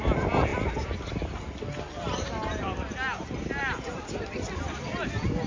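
Distant voices of players and spectators calling and shouting across a rugby field, with a few rising-and-falling shouted calls in the middle, over a low irregular rumble.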